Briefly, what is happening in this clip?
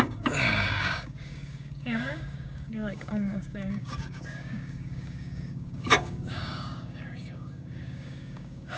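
A man panting and breathing hard with effort while he wrestles a seized rubber radius arm bushing off by hand. Scattered clicks and knocks of metal and rubber run through it, with a couple of sharper knocks.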